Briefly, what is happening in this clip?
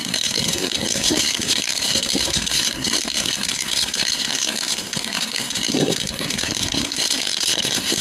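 Steady rushing noise of a bicycle in motion on a tarmac lane: tyres on the road surface and wind over the microphone, with a few brief low knocks from bumps along the way.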